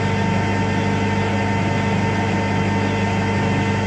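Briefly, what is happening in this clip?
Metal lathe running at a steady speed: an even hum with a higher whine over it.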